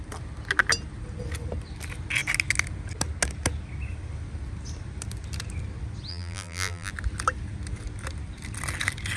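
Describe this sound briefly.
Light clicks and taps of a glass jar and eggshell being handled, in short clusters.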